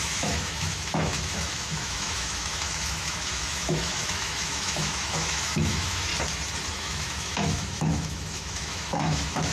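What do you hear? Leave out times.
Ground pork sizzling steadily in a frying pan while a wooden spoon stirs it, knocking against the pan a dozen or so times.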